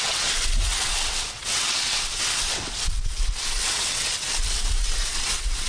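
Dry fallen leaves rustling in bursts as hands rummage through them, with low rumbles of wind on the microphone.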